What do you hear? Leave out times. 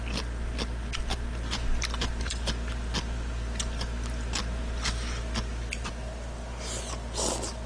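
Close-miked eating of jjamppong noodles: a run of sharp wet chewing and lip-smacking clicks.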